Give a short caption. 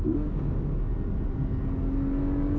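Porsche 718 Cayman GTS 4.0's naturally aspirated 4.0-litre flat-six.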